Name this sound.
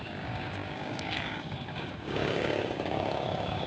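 motorcycle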